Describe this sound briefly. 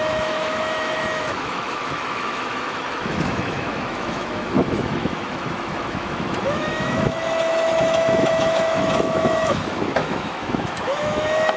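Machinery on a service truck: a motor whines in several short on-and-off runs, each starting with a quick rise in pitch.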